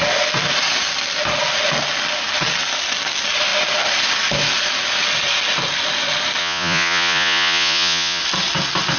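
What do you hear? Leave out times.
Sole fillets (bakdae) sizzling in oil on a non-stick tray pan over a portable gas burner. After a few light taps and clicks.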